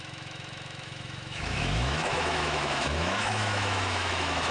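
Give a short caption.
Ford Fiesta ST Mk8's 1.5-litre turbocharged three-cylinder engine starting up and settling to idle.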